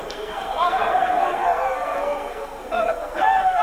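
Live match sound from a football pitch: several distant voices calling and shouting over each other, with a louder burst of calls about three seconds in and again near the end.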